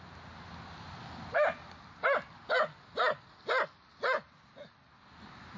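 Dog barking: one bark right at the start, then a run of sharp barks about half a second apart from about a second in, the last one faint.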